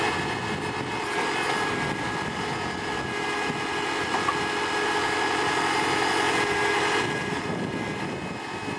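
Tafe tractor's diesel engine running steadily under load as it powers the backhoe's hydraulics while the bucket digs and swings soil over to a trailer. The engine note changes about seven seconds in.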